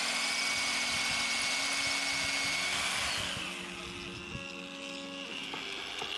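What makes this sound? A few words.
power tool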